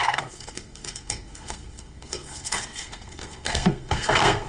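Trading cards being handled and laid down on a tabletop: a few scattered soft clicks and rustles, with a louder cluster near the end.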